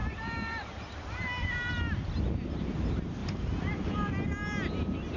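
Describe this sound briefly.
Players shouting and calling out across an open field.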